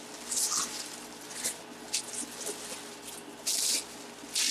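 Bubble wrap and plastic packaging around a box rustling and crinkling as it is handled, in short scattered bursts, the loudest near the end.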